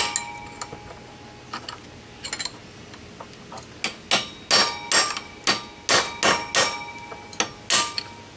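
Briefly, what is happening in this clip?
Hammer striking a steel driveshaft yoke to knock out a universal-joint bearing cap.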